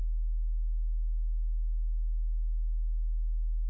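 Steady low electrical hum: one deep constant tone with faint overtones above it, with no other sound.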